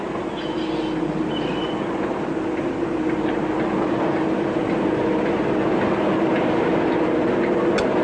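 Class 37 diesel locomotive's English Electric V12 engine running as it draws alongside, a steady drone that grows louder as it approaches. A brief sharp click sounds near the end.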